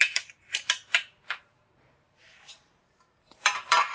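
Sharp metallic clicks and clinks as a gusset magnet is set against a steel frame tube and a steel gusset plate is snapped onto its magnetic hex bolts. There are five or six quick clicks in the first second and a half, then a dense cluster of clinks near the end.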